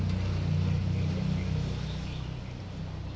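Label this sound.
engine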